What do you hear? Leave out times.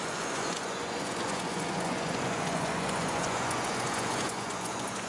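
A rice dish with beans and sausage sizzling in a hot metal tray: a steady hiss with small ticks and pops.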